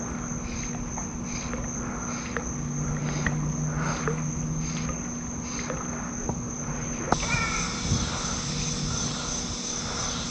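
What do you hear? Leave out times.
Insects calling in the evening.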